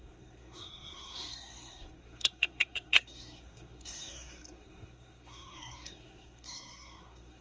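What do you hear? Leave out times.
Kittens mewing.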